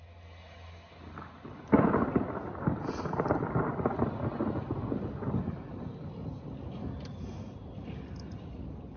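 Thunder: a sudden loud clap about one and a half seconds in, followed by a rumble that slowly fades away.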